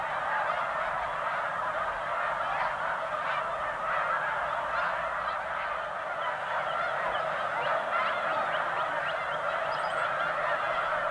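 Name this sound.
snow goose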